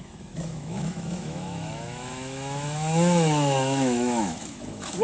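Trials motorcycle's single-cylinder engine being revved. The pitch climbs for a couple of seconds, peaks and drops away, then near the end it jumps sharply to a high pitch and is held there.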